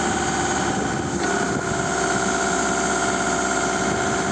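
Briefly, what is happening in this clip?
A diesel forklift running as it drives back and forth, with a steady mechanical hum whose pitch steps up and down several times.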